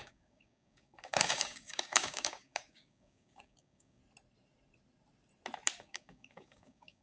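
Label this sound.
plastic bag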